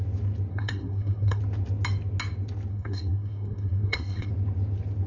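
Metal spoon stirring raw chicken mince with chopped onion and chilli in a ceramic bowl, clinking and scraping against the bowl at irregular intervals, over a steady low hum.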